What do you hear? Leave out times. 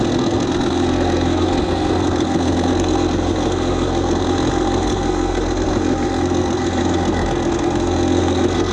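Dirt bike engine running while the bike rides a rough trail.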